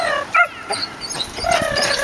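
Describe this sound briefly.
A dog barking and yipping in short, excited calls.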